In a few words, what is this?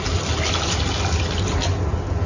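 pouring water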